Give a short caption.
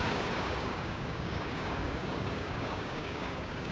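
Small sea waves breaking and washing up a sandy beach over a steady surf hiss.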